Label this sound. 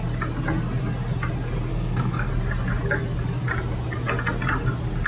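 mouse clicks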